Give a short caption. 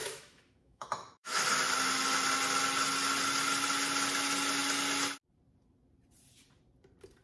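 A countertop jug blender grinding a jarful of dry roasted peanuts.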